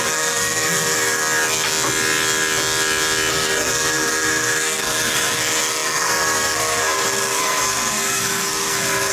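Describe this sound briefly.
Electric dog-grooming clippers running with a steady hum while trimming a Scottish terrier's coat.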